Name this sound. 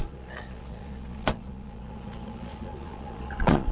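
car door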